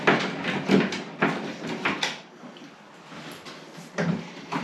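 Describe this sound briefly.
Irregular short knocks and scrapes of fibreglass cable rods being pushed and worked through holes in a plasterboard ceiling, feeling for the other rod in the void above.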